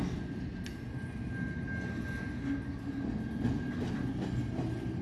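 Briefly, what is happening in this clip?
A long freight train rolls past at speed with a steady rumble, its wheels clicking over rail joints.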